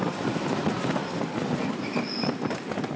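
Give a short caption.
Coney Island Cyclone wooden roller coaster train running at speed over its wooden track: a loud, dense rattle.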